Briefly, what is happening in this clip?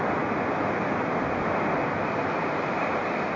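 Choppy sea churning and washing, a steady rushing noise mixed with wind.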